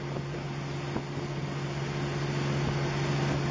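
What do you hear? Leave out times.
Motorboat engine running steadily at speed while towing a kneeboarder, a constant low hum.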